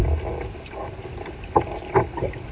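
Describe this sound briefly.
Paddling a Libra sea kayak: paddle blades dipping and splashing in rhythm and chop slapping against the hull, over steady wind noise on the microphone. A few louder low thumps stand out.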